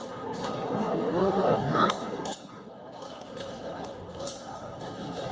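Indistinct voices talking, with no words that can be made out. They drop to a quieter level about two seconds in, and a few faint short ticks are scattered through.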